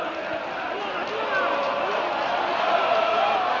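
Stadium crowd noise from a football match on a TV broadcast: a steady wash of many voices with faint individual calls in it.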